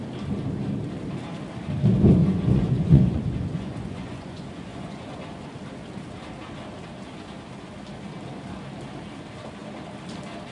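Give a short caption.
Steady rain falling on a wet street, with thunder rumbling.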